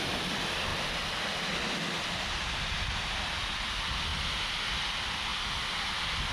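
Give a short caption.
The Cascade du Rouget's two falls pouring down a rock face onto stone: a steady rush of falling water with a deep rumble underneath.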